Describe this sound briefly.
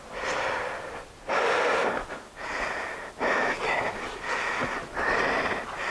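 Honda ADV scooter's engine idling.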